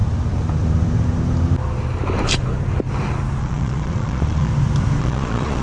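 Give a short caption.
Road traffic.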